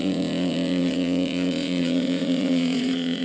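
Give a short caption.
Lawnmower converted to a wood chipper, its corded electric motor and blade running loud and steady as a stick is pushed into the blade.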